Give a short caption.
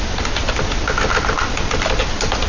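Typing on a computer keyboard.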